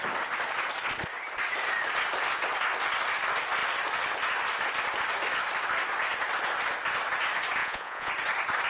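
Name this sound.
applause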